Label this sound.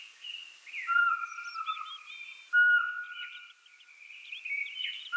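owl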